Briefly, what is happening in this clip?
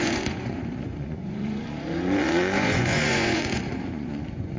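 A car engine is revved repeatedly in a rev battle, free-revving with no load.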